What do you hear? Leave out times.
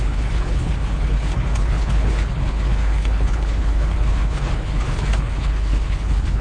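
Car driving in the rain, heard from inside the cabin: a steady low rumble of road and wind noise with rain on the car.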